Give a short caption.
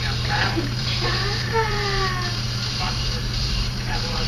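Battery-powered spinning toothbrush running with a steady low hum while brushing a toddler's teeth, with faint voices underneath.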